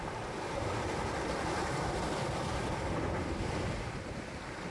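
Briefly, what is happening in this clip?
Sea waves surging in and breaking against a rocky shore.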